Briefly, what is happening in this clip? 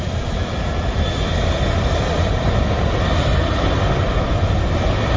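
Boeing 737 jet engines heard across the airfield.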